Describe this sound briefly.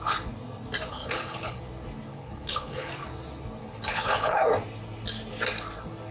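A spatula scraping and knocking against a stainless steel pot as it stirs chunks of cauliflower and potato, in a series of short irregular strokes.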